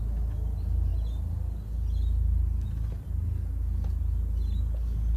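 A felt-tip marker writing on a whiteboard, with a few faint short squeaks and light taps of the tip, over a steady low hum.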